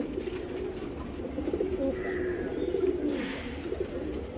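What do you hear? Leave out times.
Domestic pigeons cooing continuously, several low coos overlapping one another.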